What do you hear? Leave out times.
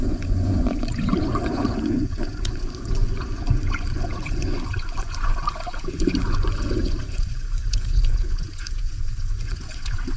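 Water sloshing and gurgling around a camera held underwater, with irregular dull thuds and bubbling throughout.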